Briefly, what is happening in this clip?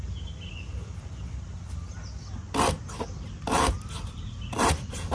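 Scattered sharp clicks and knocks of ingredients and utensils being handled at a stone mortar as garlic cloves and seeds are tipped in.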